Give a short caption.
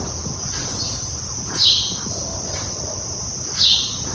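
House sparrows chirping: about a dozen short, falling chirps at irregular intervals, over a steady high-pitched insect chorus.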